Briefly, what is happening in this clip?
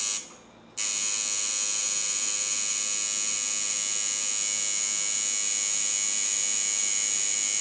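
Electric tattoo machine buzzing steadily.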